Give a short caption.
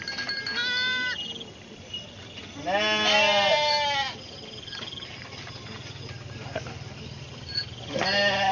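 Garut sheep bleating.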